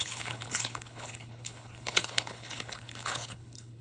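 Plastic snack bag crinkling as a hand rummages inside it for a piece, a run of uneven crackles with the loudest a little past two seconds in.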